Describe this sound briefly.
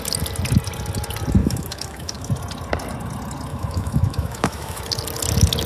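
Battery-powered electric faucet pump draining water from a cooler.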